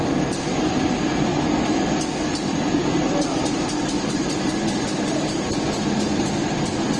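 Stenter (tenter frame textile finishing machine) running steadily: a continuous hum and rush from its drives and hot-air circulation fans, with a light regular ticking of about two to three a second from about two seconds in.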